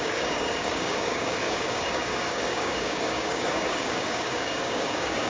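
An electric fan-motor appliance running steadily, with a loud rush of air and a faint steady high whine.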